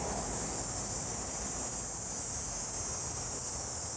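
Steady outdoor ambience: a high, even insect chorus with a faint low rumble underneath.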